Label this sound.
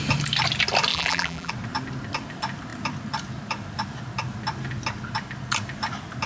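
ticking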